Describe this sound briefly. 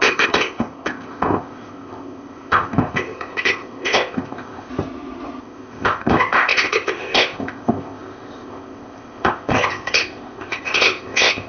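Irregular metallic clinks and clicks of a spanner working the nut of a home-made threaded-rod bearing press, drawing a bearing race into a Land Rover Freelander 2 rear differential housing.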